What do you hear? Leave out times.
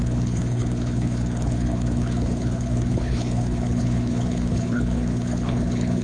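Steady low hum of aquarium equipment.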